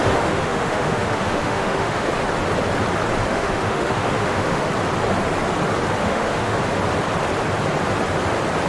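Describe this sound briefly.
Waterfall pouring steadily into a pool.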